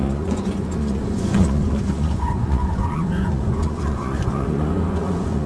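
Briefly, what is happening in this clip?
The 2005 Pontiac GTO's 6.0-litre LS2 V8 revving up and falling back again and again as the car is driven hard through an autocross course, heard from inside the cabin. A few sharp knocks come through along the way.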